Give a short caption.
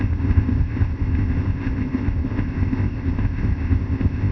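Wind buffeting the microphone of a bike-mounted camera on a moving road bike, a steady low rumble, over the hiss of tyres rolling on asphalt with small clicks from bumps in the road.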